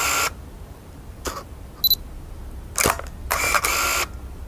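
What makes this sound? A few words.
camera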